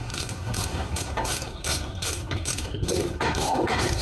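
Quick ratcheting clicks in short runs, louder about three and a half seconds in, as a fastener at the front-mount intercooler piping is worked by hand.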